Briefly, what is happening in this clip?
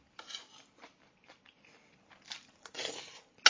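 Metal spoon clinking and scraping against bowls in irregular sharp clinks while food is scooped, with chewing between.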